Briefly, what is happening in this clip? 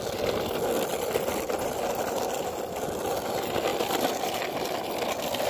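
Steady rumble of longboard wheels rolling over an asphalt path.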